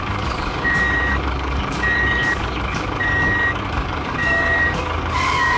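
Vehicle reversing alarm beeping at an even pace, one beep about every 1.2 seconds, over a low engine rumble.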